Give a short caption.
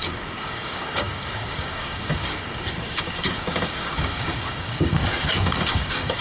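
Climbing a wooden ladder: scattered knocks and clicks of hands and boots on the wooden rungs, with the gear rubbing.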